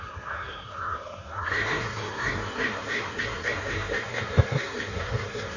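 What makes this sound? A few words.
electric motor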